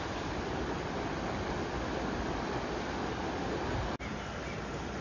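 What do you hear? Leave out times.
Muddy floodwater rushing down a street as a torrent, a steady roar of water.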